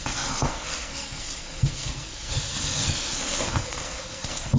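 Hand saddle-stitching of a leather slipper with two needles and cream thread: faint rustle of thread drawn through the leather, with a few light handling knocks against a wooden table, the loudest near the end.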